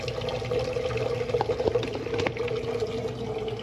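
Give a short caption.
Water running from a kitchen tap and splashing, with several sharp knocks.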